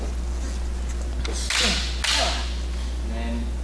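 Two sharp clacks about half a second apart, from practice swords striking in a sword fight, over a faint steady low hum.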